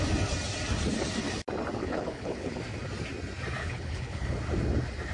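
Double-stack intermodal container train rolling past at close range: a steady rumble of the freight cars' wheels on the rail. The sound cuts out for an instant about one and a half seconds in, then the same rolling rumble carries on.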